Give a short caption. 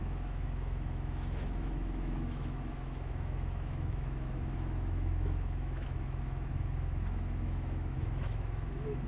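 Engine on board a motorized outrigger fishing boat running at a steady, even hum.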